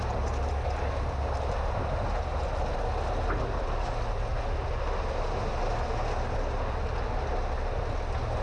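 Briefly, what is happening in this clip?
A heavy-duty tow truck on the road towing a semi tractor: a steady low rumble of engine, tyres and wind on the microphone.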